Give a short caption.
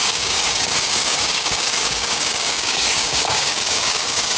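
Mutton pieces frying hard in a karahi.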